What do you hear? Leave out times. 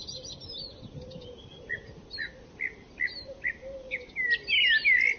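Small birds chirping and twittering in bursts of quick, repeated notes, with short pauses between the bursts.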